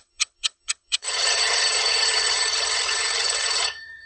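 A clock ticking about four times a second, then, about a second in, a mechanical alarm clock bell starts ringing. The ringing is steady and loud and cuts off near the end, leaving a single tone fading out.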